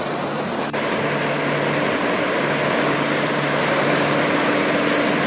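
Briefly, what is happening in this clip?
Surf breaking and washing up a sandy beach as a steady rush of noise.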